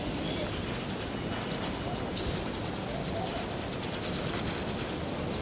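Steady low background rumble of ambient noise, with one sharp click about two and a half seconds in.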